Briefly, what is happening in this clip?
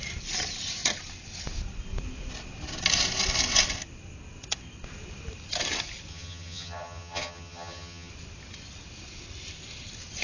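Metal cooking pots and utensils clattering and scraping as food is stirred.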